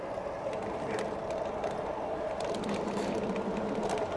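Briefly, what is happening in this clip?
Electric bike riding at speed on city pavement: a steady electric motor whine over tyre rumble, with scattered rattles and clicks as the bike runs over rough road.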